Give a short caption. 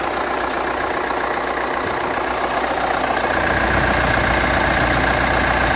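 Hyundai Santa Fe's four-cylinder common-rail diesel (CRDi 16V) idling steadily under an open hood, running well.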